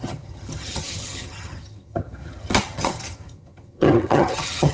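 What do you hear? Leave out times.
A folding knife slitting the packing tape on a cardboard box and the box being handled and opened: scattered clicks, scrapes and rasping cuts.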